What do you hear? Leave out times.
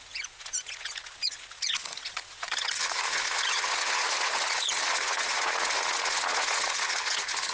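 Rapid clicking from a bicycle being walked along.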